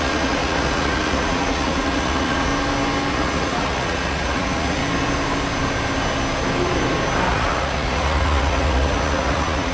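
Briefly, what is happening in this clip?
Mori Seiki MV-45/40 vertical machining center running under power: a loud, steady mechanical hum with several steady tones, one low tone strongest.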